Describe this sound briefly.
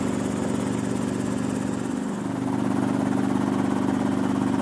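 Helicopter engine and rotor heard from inside the cabin: a loud, steady drone of several low tones over a wide hiss, its pitch shifting a few times.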